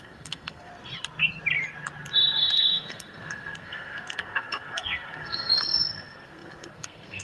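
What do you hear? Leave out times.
Rose-ringed parakeets feeding on rice grains on concrete: many sharp clicks from their beaks pecking the hard surface, with short falling chirps from the flock now and then.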